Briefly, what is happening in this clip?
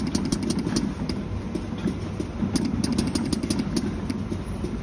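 A PVC micro-injection dispensing machine running.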